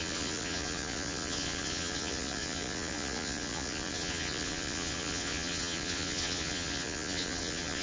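A steady rushing noise with a faint hum under it, unchanging throughout, like running tap water or a fan.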